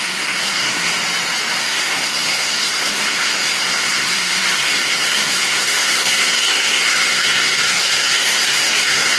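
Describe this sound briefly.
Model railway trains running on the layout.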